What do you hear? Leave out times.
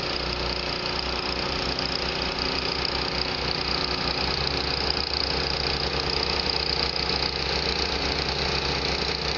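Backhoe loader's diesel engine running steadily under load as it hauls a steel sailboat up the ramp on a trailer.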